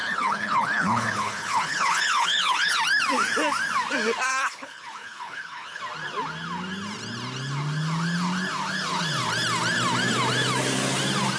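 Police car siren on a fast yelp, rising and falling about three times a second, with a car engine revving underneath. A sharp knock about four and a half seconds in.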